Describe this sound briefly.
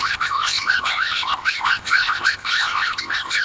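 A dense, unbroken chorus of many overlapping honking animal calls.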